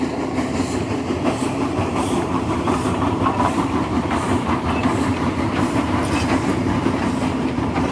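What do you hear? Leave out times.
A train running along the track.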